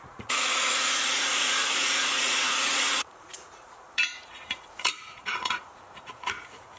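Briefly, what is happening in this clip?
Soft-faced mallet knocking on a part in the Honda S600's aluminium chain-drive case.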